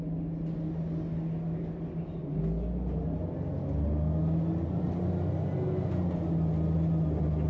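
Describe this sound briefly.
Blue Bird Xcel 102 CNG bus's John Deere 8.1G natural-gas engine and drivetrain running, heard from inside the passenger cabin.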